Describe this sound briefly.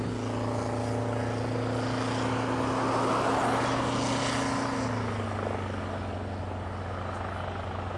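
Diesel engine of an airport crash-rescue fire truck running steadily as it drives along the runway.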